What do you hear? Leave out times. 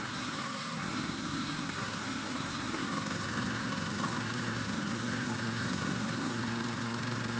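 Vacuum cleaner motor running with its hose drawing air through a LEGO inline-four vacuum engine, which runs with the clatter of its plastic pistons and valves. The drone shifts in pitch and dips briefly a few times.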